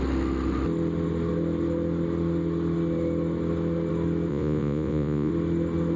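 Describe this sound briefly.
A boat's motor running steadily with a low drone. The drone jumps to a different pitch and level abruptly several times.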